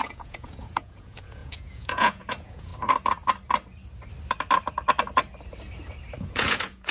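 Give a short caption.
Light metallic clinks and taps of lug bolts being handled and started in the alloy wheel's bolt holes.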